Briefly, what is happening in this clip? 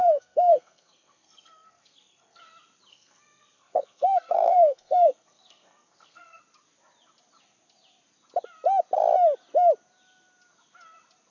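A caged decoy spotted dove cooing.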